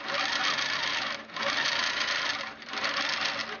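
Handi Quilter Infinity 26-inch longarm quilting machine stitching at speed, a steady rapid needle chatter that dips briefly about every second and a half.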